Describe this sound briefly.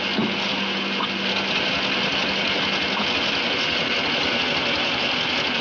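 A Honeywell 200 mainframe computer: a few sharp clicks of console switches over a steady hum.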